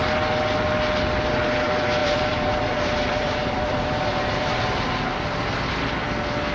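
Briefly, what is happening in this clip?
Police helicopter overhead.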